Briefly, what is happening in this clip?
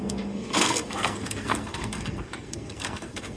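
Plastic garbage bags full of empty cans and plastic bottles rustling and clinking in a series of irregular short clicks as they are handled and loaded into a metal shopping cart.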